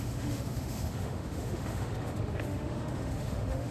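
Shopping cart rolling across a store floor: a steady low rumble from its wheels.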